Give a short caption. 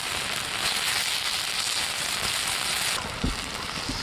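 Chives and chili oil sizzling and crackling on a hot stone slab over a wood fire.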